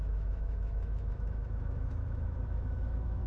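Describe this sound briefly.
Volvo semi truck on the move: steady low diesel engine rumble with road noise.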